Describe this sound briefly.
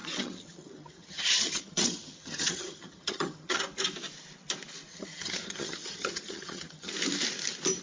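Hands working inside a 1999–2005 Toyota Yaris door shell to remove the power door lock: irregular clicks, knocks and scrapes of the metal linkage rods, plastic clips and sheet-metal door panel being handled.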